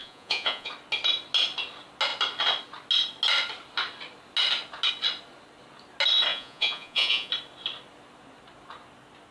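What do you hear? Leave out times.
A spoon scraping and clinking over and over against a glazed ceramic bowl as thick filling is scooped out of it.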